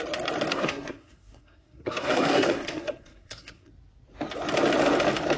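Sewing machine stitching a curved seam in quilting fabric in three short runs of about a second each, stopping between them. It stops with the needle down so the fabric can be eased around the curve and kept clear of the pins.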